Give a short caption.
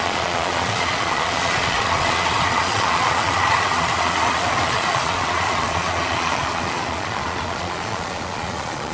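Odakyu Romancecar train running past at speed.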